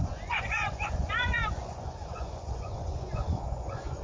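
Excited hound yelping: a sharp high yelp, then a quick run of four or five high yelps about one and a half seconds in, over a steady low rumble.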